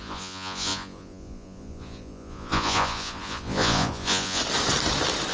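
Crumpled printed-paper packing rustling and crackling as a gloved hand rummages through it in a cardboard box. It begins with a sharp crackle about two and a half seconds in and gets louder. Before that there are only faint handling sounds.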